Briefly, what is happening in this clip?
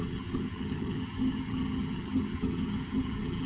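Cats purring while nursing: a continuous low rumble that pulses unevenly.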